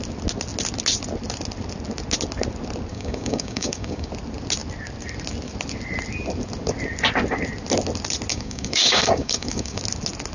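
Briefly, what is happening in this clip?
Small campfire of dry twigs and split sticks burning, crackling with irregular sharp pops.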